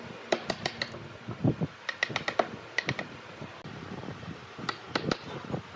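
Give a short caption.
Wood chisel being struck to chop out a notch in a hardwood rail: quick bursts of three or four sharp taps, a short pause between bursts.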